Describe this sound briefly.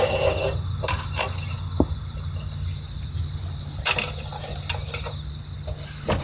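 Insects, crickets among them, calling steadily.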